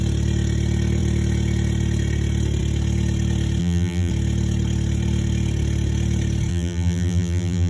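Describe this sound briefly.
Stage 2 tuned Mk7 Volkswagen Golf R's turbocharged 2.0-litre four-cylinder idling through an Akrapovic exhaust just after a cold start.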